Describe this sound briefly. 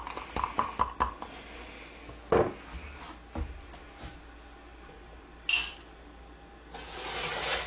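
A smoothie being stirred in a glass mason jar.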